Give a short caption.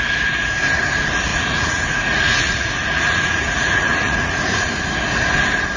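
Jet airliner taking off, its engines running at takeoff power as a steady, even noise.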